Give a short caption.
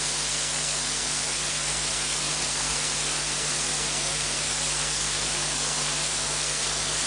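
Steady hiss, strongest in the treble, with a low steady hum underneath; nothing changes over the whole stretch.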